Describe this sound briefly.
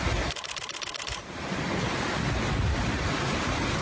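Wind buffeting the microphone in low, uneven gusts over a steady outdoor hiss.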